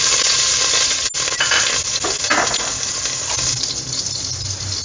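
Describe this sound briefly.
Butter sizzling as it melts in hot olive oil.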